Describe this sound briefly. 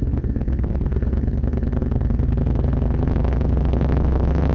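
Kawasaki Vulcan Nomad motorcycle's V-twin engine running under way through traffic, heard as a loud, steady low rumble.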